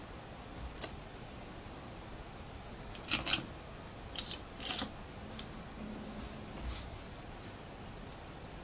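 LEGO plastic pieces clicking as they are handled and pressed together: scattered sharp clicks, the loudest a quick pair about three seconds in.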